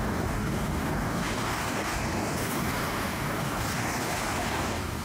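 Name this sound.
wind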